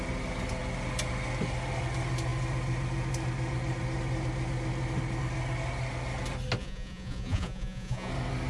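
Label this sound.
boat engine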